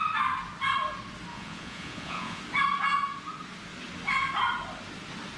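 Newborn puppy crying in repeated high-pitched yelps, in short bouts about every one to two seconds, while a thread is tied tight around its tail to dock it.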